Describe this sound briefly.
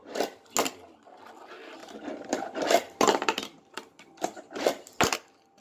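Fingerboard skated by hand: a string of sharp clacks as the small board pops, lands and strikes the handrail.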